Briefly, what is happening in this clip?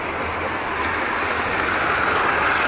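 00 gauge model trains running round a layout.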